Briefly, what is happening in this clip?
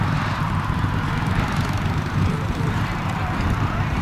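A steady low engine drone, holding one pitch throughout.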